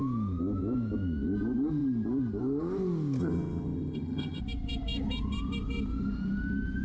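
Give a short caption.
Kawasaki Z800 inline-four engine heard from the rider's seat, its pitch swinging up and down with quick throttle changes in slow traffic.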